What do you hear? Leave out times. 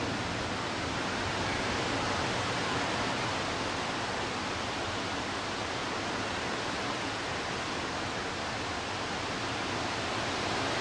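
Steady rushing hiss of a severe thunderstorm's heavy rain and strong wind.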